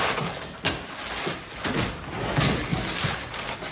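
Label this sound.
shop vacuum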